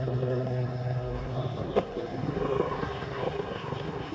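Cruiser-style motorcycle engine running steadily at low revs while rolling slowly, with a faint higher whine joining after about two and a half seconds and a single click about two seconds in.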